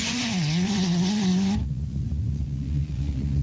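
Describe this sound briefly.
Rally car engine revving up and down as the car slides on loose dirt, with a hiss of gravel and tyres.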